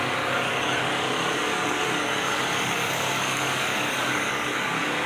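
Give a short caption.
Richpeace single-head computerized quilting machines running, several at once, giving a steady mechanical hum with a few held tones.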